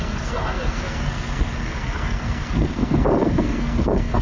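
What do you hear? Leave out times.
City street traffic: a steady low rumble of passing cars and buses.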